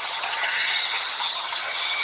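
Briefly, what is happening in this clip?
A chorus of many wild birds singing, with overlapping chirps, trills and whistles throughout.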